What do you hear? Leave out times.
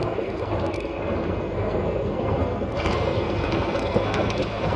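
John Deere 4240S tractor's six-cylinder diesel engine running steadily while pulling a mounted mouldboard plough through the soil, with a few short rattles from the plough's steel frame.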